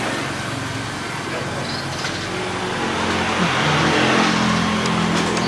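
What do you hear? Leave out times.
Outdoor background noise.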